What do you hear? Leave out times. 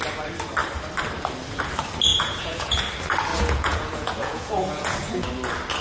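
Table tennis rallies: the celluloid-type ball clicks off bats and table in quick back-and-forth strokes, echoing in a large sports hall.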